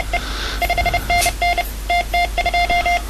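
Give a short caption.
Morse code (CW) sidetone from a K3NG Arduino keyer: a single steady beep keyed on and off in dots and dashes at an even contest speed.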